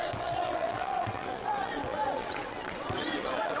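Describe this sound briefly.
Basketball dribbled on a hardwood court during live play, with indistinct voices calling out across a large arena.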